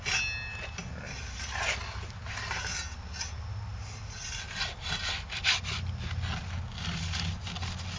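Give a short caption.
Metal pizza peel scraping across a wooden cutting board as it is worked under raw pizza dough, in many short, irregular strokes.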